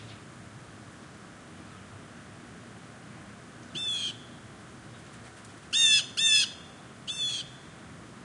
210913 Blue Jay, calls many, close, urban backyard, TORONTO 9am
Blue Jay calls, backyard, urban residential, Toronto. Roof mounted CS-10EM mics.